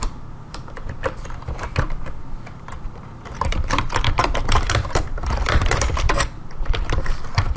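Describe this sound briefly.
Typing on a computer keyboard.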